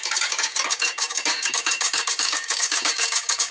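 A hydraulic shop press being worked to press apart a 47RE/48RE transmission's overdrive section, its pump giving a fast, even metallic clicking of about ten clicks a second.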